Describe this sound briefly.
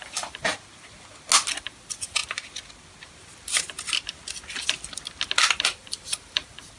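Handling noise from a homemade metal-and-plastic web-shooter gadget being picked up and fitted onto a hand: irregular clicks, knocks and rattles.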